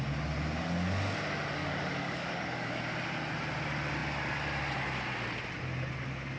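Diesel cargo truck engines running hard under load as the trucks work through deep mud, the engine note stepping up about half a second in and then holding steady.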